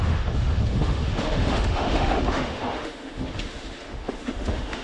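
Wind buffeting the microphone of a mountain bike ride, with scattered clicks and rattles from the bike going over rough ground. The wind rumble eases about three seconds in.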